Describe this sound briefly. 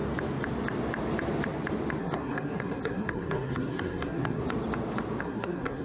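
Kitchen knife dicing cucumbers on a plastic cutting board.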